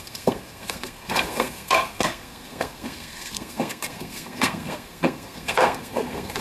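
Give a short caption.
Irregular clicks, knocks and clunks of a new vacuum brake booster being handled and worked into place against a truck's firewall, a few knocks sharper than the rest.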